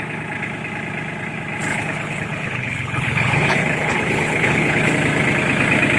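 Farm tractor's diesel engine running steadily, getting louder from about halfway through.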